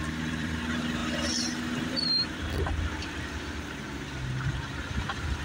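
A vehicle's engine running low and steady, heard from inside the cabin as it drives slowly over a rough track, with a few faint knocks and a brief high chirp about two seconds in.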